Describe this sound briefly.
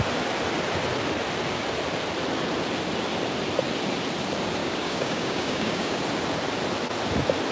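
Ocean surf breaking on a beach, a steady wash of noise, with wind buffeting the microphone in low gusts.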